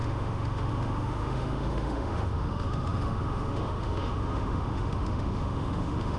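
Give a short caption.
Motorcycle engine running steadily while riding, under a steady rush of wind and road noise.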